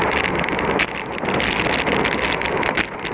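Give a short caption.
Steady rush of wind and tyre-on-road noise on a racing bicycle moving at speed, with frequent short crackles of wind buffeting on the microphone.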